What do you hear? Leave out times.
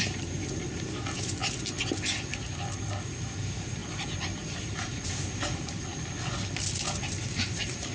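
Mi-ki toy dog moving about close to the microphone, with scattered sharp clicks over a steady low hum.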